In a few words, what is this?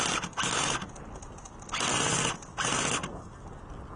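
airsoft gun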